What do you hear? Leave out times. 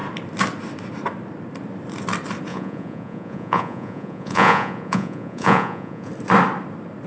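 Kitchen knife slicing green chillies on a plastic cutting board: irregular sharp taps of the blade striking the board.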